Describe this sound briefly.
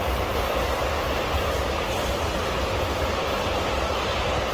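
Freight train of loaded timber wagons rolling across a concrete rail bridge: a steady rumble of wheels on rail.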